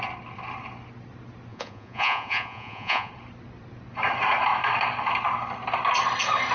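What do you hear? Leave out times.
Model locomotive sound decoder playing through its small speakers: a run of short sharp clanks and clicks.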